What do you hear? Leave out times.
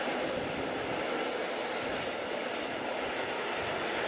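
Long freight train of open gondola wagons rolling past: a steady rumble and clatter of steel wheels on rail.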